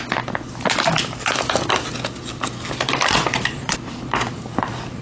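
Foil-laminate ration pouch crinkling as it is handled, a run of irregular crackles with the loudest about three seconds in.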